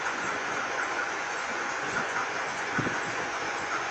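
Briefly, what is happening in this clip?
Steady background noise with a faint constant tone and a soft flutter, like a fan or machine running.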